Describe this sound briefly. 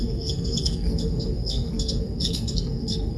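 Squirrel chattering.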